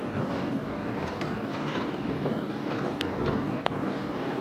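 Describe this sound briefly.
Steady engine and road noise from a moving vehicle.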